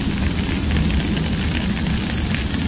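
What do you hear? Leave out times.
Steady rain falling on a puddle and wet gravel: a fine, even hiss with scattered drip ticks.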